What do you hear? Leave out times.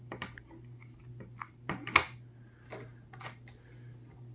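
Charlemain plastic speed cubes (a 2x2, a pyramid cube and a 3x3) being twisted by hand to scramble them.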